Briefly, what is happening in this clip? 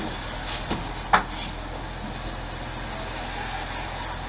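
Steady low hum inside a stationary tram's driver's cab.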